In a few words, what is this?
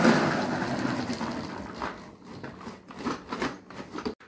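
ride-on toy car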